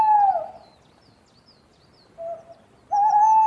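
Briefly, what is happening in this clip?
Great horned owl calling.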